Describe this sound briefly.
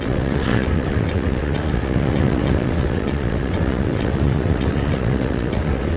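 Motorcycle riding steadily at speed: wind rushing over the microphone with engine and road noise.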